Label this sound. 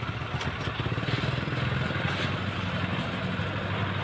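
tractor engine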